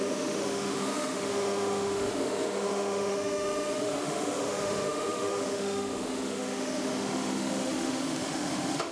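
Surface grinder resurfacing the deck of a Cummins 5.9 diesel engine block: the grinding wheel cuts the cast iron flat with a steady hum and a high hiss. Near the end there is a click and a brief dip in level.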